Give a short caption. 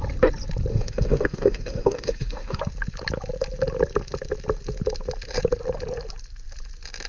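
Water sloshing and bubbling close to the microphone, with many small clicks and pops, as a snorkeller moves through the water hunting squid.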